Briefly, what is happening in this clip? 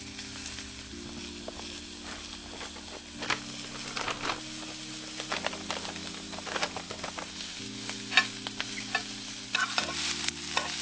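Rice, mushrooms and sausage sizzling as they fry in a square metal pan on a portable camp stove, with a spoon stirring through them and sharp clinks and scrapes against the pan now and then.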